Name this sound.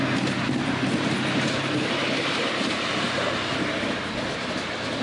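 miniature train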